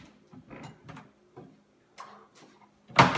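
Kitchen handling noises: a string of light clicks and knocks, then one much louder knock near the end.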